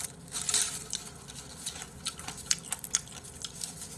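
Crisp skin and meat of a whole roast chicken crackling and squishing as gloved hands pull it apart, a quick irregular run of small crackles.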